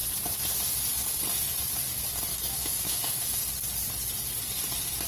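Sockeye salmon fillet frying in oil in a skillet, a steady sizzling hiss with frequent small crackles and pops.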